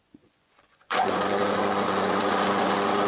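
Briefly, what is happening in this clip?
Parkside bench drill press running, its Forstner bit boring a hinge-cup hole into a chipboard panel.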